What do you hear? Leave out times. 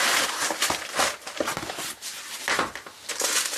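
Cardboard mailer and plastic wrapping being handled and unpacked on a wooden workbench.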